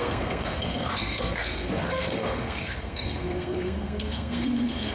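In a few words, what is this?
cutlery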